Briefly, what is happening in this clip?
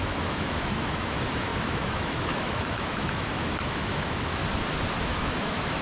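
Steady rushing of a mountain stream, with a few sharp light clicks scattered through.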